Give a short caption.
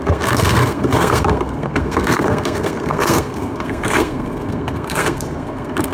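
Action figure packaging being pulled open by hand: irregular crackling, rustling and scraping of cardboard and plastic, with a few sharp snaps.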